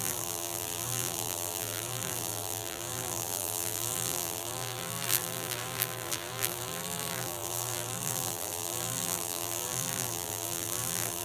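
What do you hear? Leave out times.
KAAZ URP260AL-TB26 25cc brush cutter running while cutting grass.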